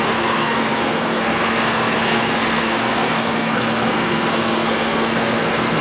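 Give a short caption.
Brazing torch flame hissing steadily as it heats a copper tube while brazing rod is fed in to build filler up over a hole.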